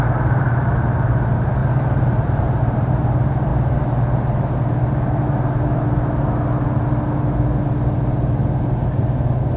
Crescent Heights, Calgary, AB, Canada - thing that was on a wall
In the desperate search for things that buzzed or created its own ambient noise, I found a weird box on a wall. Annnnd this was the weird box. I used a glove as a wind sock but I think it worked pretty okay
Zoom H4N Recorder
December 2015